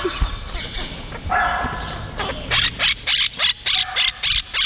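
Quaker parrot (monk parakeet) squawking in a rapid, even string of loud harsh calls, about four a second, starting about two and a half seconds in. Softer bird calls come before it.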